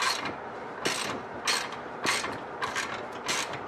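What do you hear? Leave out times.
Ratchet wrench tightening the bolts of a new wheel-bearing hub assembly from behind the steering knuckle.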